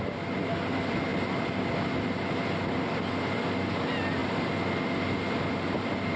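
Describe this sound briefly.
Motorboat engine running steadily at speed while towing, with rushing water from the wake.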